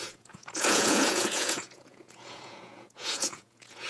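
Jjajangmyeon noodles slurped up from chopsticks: a long, loud slurp about a second in, then two shorter slurps near the end.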